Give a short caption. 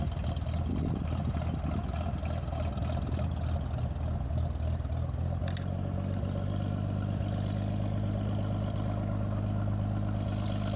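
Light-aircraft piston engine and propeller running at low power on the ground as a Cessna taxis, a steady low drone.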